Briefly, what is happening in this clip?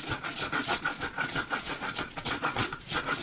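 Ulekan pestle grinding and scraping chillies, garlic and salt in a cobek mortar, with many small irregular knocks of the pestle against the bowl.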